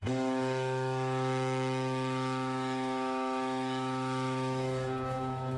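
Ice hockey goal horn sounding one long, steady, low-pitched blast that starts suddenly just after the beginning.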